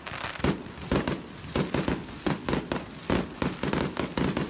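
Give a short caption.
Aerial fireworks bursting in quick, irregular succession: sharp bangs with stretches of crackling hiss between them.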